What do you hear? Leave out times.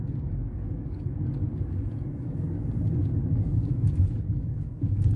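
Steady low road and engine rumble of a car driving, heard from inside the cabin.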